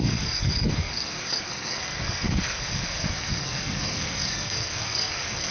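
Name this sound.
cricket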